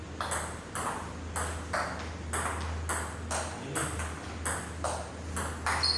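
Table tennis rally: the ball clicks off the bats and bounces on the table in a steady back-and-forth rhythm, about two hits a second. A brief high squeak comes near the end, over a low steady hum.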